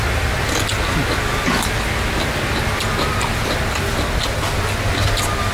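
A person eating close to the microphone: scattered soft mouth clicks and smacks while chewing, over a steady low background rumble.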